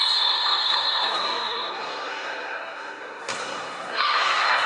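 A referee's whistle blows one long, high tone that fades away. About three and a half seconds in, a volleyball is struck once with a sharp smack, and girls' voices break into shouting just after.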